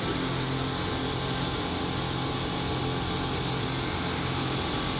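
Speedboat engine running steadily, a low even drone under a loud constant rush of wind and water.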